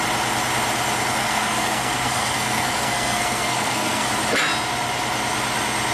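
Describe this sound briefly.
Heavy diesel engine idling steadily.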